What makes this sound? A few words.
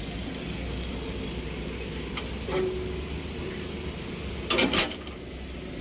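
engine hood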